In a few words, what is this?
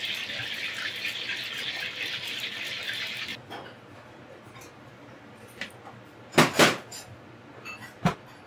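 water tap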